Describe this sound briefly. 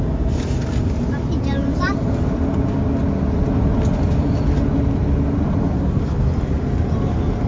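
Road noise inside a moving car at highway speed: a steady engine and tyre drone.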